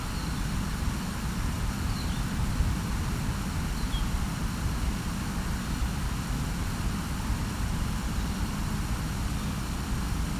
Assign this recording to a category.
Soundscapes > Nature